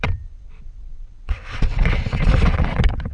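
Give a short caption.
Handling noise on a handheld camera's microphone while walking: bursts of scraping and rustling over a low rumble.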